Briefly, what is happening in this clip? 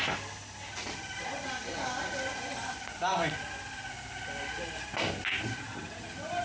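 Sharp clicks of carom billiard balls as a shot is played.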